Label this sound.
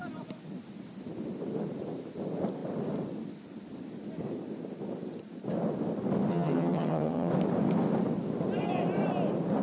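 wind noise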